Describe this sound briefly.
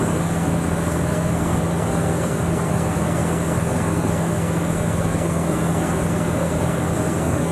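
Light single-engine aircraft's engine and propeller running steadily in cruise, heard inside the cockpit as an even low hum over airflow hiss.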